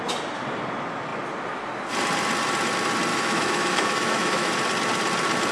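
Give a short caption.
BMW motorcycle engine turning on a production-line test bench, driven through coupled shafts: a steady mechanical whir with a few high whining tones.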